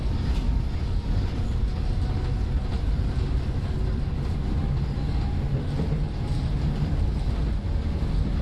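Seoul Metro 1000 series resistor-control electric train running, heard from inside the carriage: a loud, steady rumble of wheels and traction motors on the rails.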